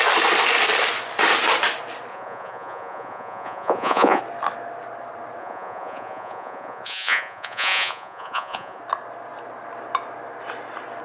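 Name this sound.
plastic packaging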